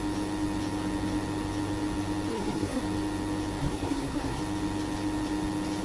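Steady background hum and hiss with a constant low tone, unchanging throughout.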